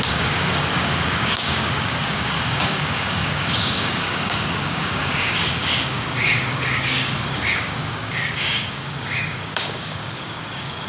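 Chess pieces knocked down onto a board: five sharp clicks, spaced irregularly, the loudest about one and a half seconds in and the last near the end. Under them runs a steady low hum of road traffic.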